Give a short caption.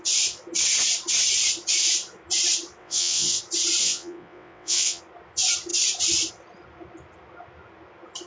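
Compressed-air paint spray gun spraying paint.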